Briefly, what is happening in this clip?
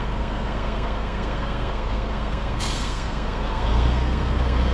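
The Caterpillar diesel engine of a 1984 Peterbilt 362 cabover semi truck runs steadily while pulling a loaded lowboy trailer.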